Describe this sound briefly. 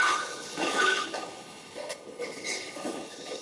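Hollow plastic toys knocking and clattering on a tiled floor: a few sharp knocks.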